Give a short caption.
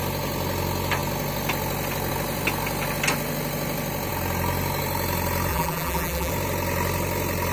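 JCB 3DX backhoe loader's diesel engine running steadily as the backhoe digs soil, its low hum growing stronger and weaker as it works. A few brief knocks sound now and then.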